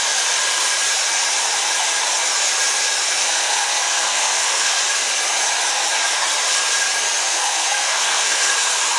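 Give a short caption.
A hand-held hair dryer running steadily: a constant rush of air with a faint steady whine. It is drying freshly applied clear-coat lacquer on leather.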